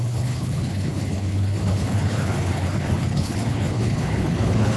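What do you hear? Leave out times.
A field of dirt-track street stock race cars racing, loud engines revving and passing in a continuous din.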